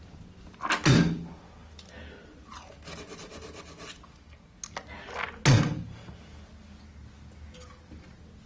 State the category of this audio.
Sound effects > Human sounds and actions